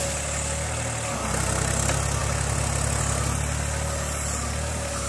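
Hitachi mini excavator's diesel engine running steadily. About a second in, its note changes and grows a little louder as the control levers are worked and the engine takes the hydraulic load.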